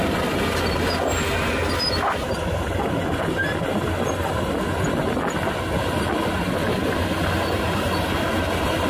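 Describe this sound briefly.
Heavy Komatsu crawler bulldozer working: its diesel engine runs steadily under load while the steel tracks clank and squeal.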